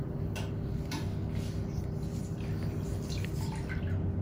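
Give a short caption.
Steady low hum of room noise with faint, irregular small ticks and clicks scattered through it.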